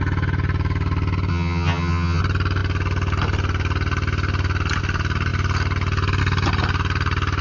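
Small fishing boat's engine running steadily at an even speed, a low droning hum with a fast, regular firing pulse.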